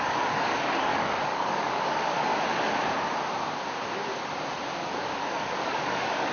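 Steady rush of flowing water, like a stream or small waterfall, an even hiss with no rhythm or pitch.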